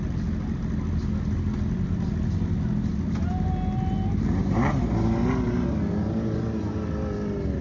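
Sport motorcycle engines idling together in a steady low rumble, with a short steady tone about three and a half seconds in. From about four and a half seconds in, an engine's revs rise and fall for a few seconds as a bike pulls away.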